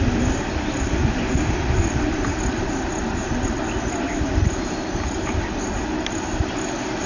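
Insects chirping in a steady high chorus, pulsing about twice a second, over a low rumble, with one sharp click about six seconds in.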